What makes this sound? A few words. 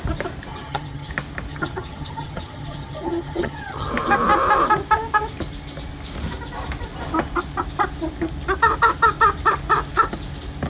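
chicken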